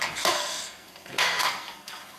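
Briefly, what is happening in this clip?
Hard plastic parts of a Nerf Rhino-Fire blaster clicking and knocking together and against a stone countertop as it is assembled by hand, in irregular clusters of sharp clicks.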